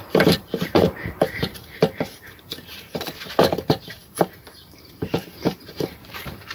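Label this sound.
throttle body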